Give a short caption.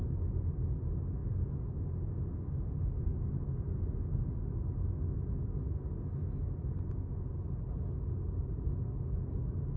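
Steady road rumble heard inside the cabin of a car driving at motorway speed, with tyre noise on the asphalt and engine drone.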